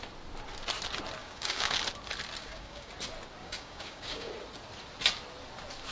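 Plastic cheese packages crinkling and rustling as they are handled and picked up off a griddle top, with irregular light clicks and knocks.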